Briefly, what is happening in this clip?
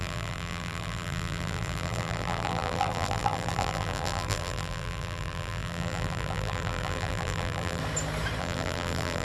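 Small crawler bulldozer's diesel engine running steadily while it pushes soil.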